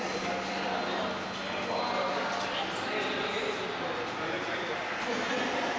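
Indistinct voices of people talking, with no clear words.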